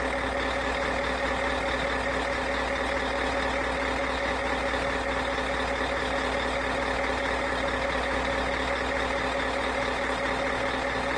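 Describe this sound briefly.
A large engine running steadily at a constant speed.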